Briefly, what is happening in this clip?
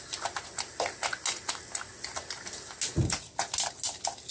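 Silicone spatula beating and scraping a thick flour-and-water sourdough starter in a bowl.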